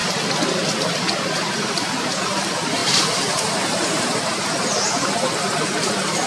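Steady background noise with a low hum, a few faint ticks and a brief high hiss about two and a half seconds in.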